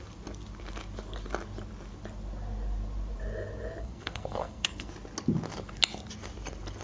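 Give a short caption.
Close-up crunching bite into crispy fried chicken.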